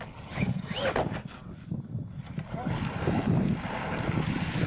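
Wind buffeting the microphone, an uneven low rumble, with faint distant voices.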